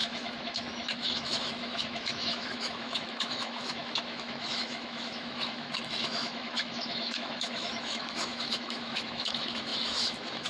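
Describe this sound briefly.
Close-up eating sounds: chewing and smacking, heard as many short wet clicks at an irregular pace as chicken and rice are eaten by hand. A steady low hum runs underneath.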